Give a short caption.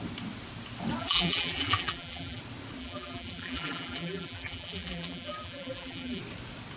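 Lock picking on a round E² lock cylinder: the metal pick and tension wrench clicking in the keyway.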